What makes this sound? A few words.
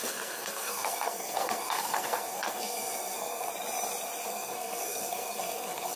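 frying food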